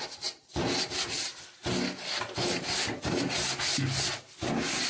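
Soapy scouring sponge scrubbing the slats of a metal window in back-and-forth strokes, about one a second, with short breaks between them.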